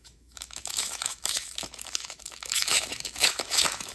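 Foil wrapper of a 2023-24 Upper Deck Artifacts hockey card pack being torn open and crinkled by hand. The dense crackling starts about half a second in and is loudest in the last second or so.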